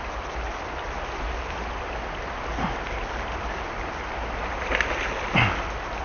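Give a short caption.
Steady sound of a river flowing past the bank.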